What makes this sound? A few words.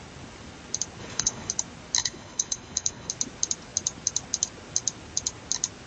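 computer mouse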